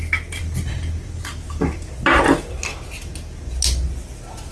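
Plastic case of a phone charger being pried apart by hand: scattered small clicks and cracks of the plastic giving way, the sharpest about two seconds in and another near four seconds.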